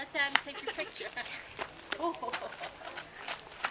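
A young girl's high-pitched voice in short exclamations and chatter, the highest near the start, with scattered light crunching clicks of feet on a gravel path.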